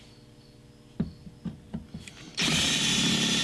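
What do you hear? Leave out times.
Cordless drill with a twist bit drilling into the sheet-metal speaker mount of a car door.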